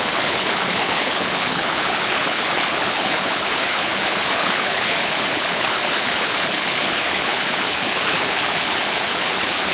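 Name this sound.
stream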